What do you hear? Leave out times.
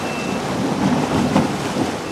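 Wind blowing across the microphone over choppy river water, a steady noisy rush that swells and eases.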